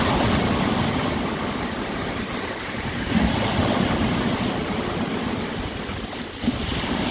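Sea waves breaking and washing over a beach of rounded pebbles and cobbles, surging in about every three seconds.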